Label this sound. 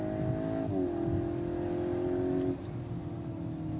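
car engine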